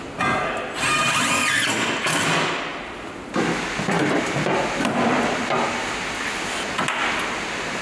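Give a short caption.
Irregular metal knocks and clanks from hand work with tools on a vehicle's underbody.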